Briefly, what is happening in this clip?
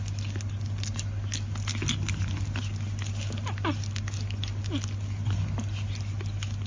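Puppies mouthing and licking at one another: many small wet clicks and smacks, over a steady low hum.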